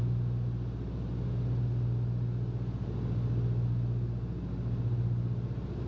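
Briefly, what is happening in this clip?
Beech 18's twin radial engines droning steadily on final approach, heard inside the cockpit.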